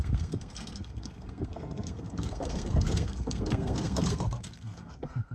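Golf cart driving along a bumpy dirt track, its motor running steadily while the body and frame rattle and knock over the ruts. It eases off in the last second or so as the cart slows.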